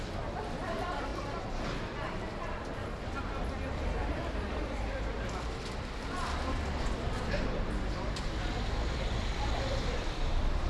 “Outdoor market in the square at the time of covid19” Soundwalk
Chapter LIV of Ascolto il tuo cuore, città. I listen to your heart, city.
Thursday April 23rd 2020. Shopping in the open air square market at Piazza Madama Cristina, district of San Salvario, Turin, fifty four days after emergency disposition due to the epidemic of COVID19.
Start at 11:27 a.m., end at h. 11:59 a.m. duration of recording 22’10”
The entire path is associated with a synchronized GPS track recorded in the (kml, gpx, kmz) files downloadable here:
Piemonte, Italia, 23 April 2020, ~11:00